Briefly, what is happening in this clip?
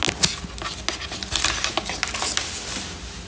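A run of scratches and knocks, like something being handled close to the microphone.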